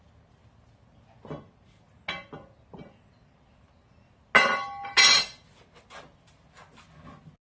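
Steel tools clanking on a tiled floor: a few light knocks, then two loud ringing clanks of metal near the middle, followed by lighter clinks.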